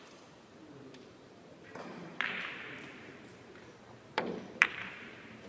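Billiard shot: a cue strike on the ball about four seconds in, followed half a second later by a louder sharp click of ball hitting ball, ringing in a large hall. An earlier sharp click with a ringing tail comes about two seconds in.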